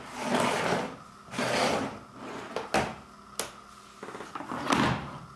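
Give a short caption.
A plastic power strip and its cord being handled over a wood floor.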